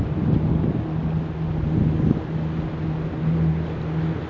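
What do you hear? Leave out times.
Boat motor running at a steady cruise with a constant low drone, with wind noise on the microphone and water rushing along the hull.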